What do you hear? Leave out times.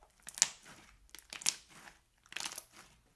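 Thick slime being stretched, folded and squished by hand, with sharp crackling pops of trapped air bubbles.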